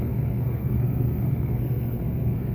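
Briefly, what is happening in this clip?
Steady low outdoor rumble with a constant low hum underneath, with no single clear source.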